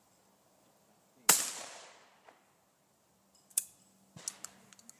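One loud shotgun shot from a break-action shotgun about one and a half seconds in, ringing away over about a second. It is followed by a few sharp metallic clicks as the gun is broken open and handled.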